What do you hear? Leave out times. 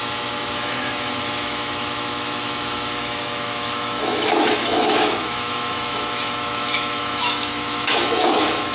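Steady electrical hum made of several fixed tones, with a few sharp knocks and a couple of louder rustling bursts from wiring hardware being handled.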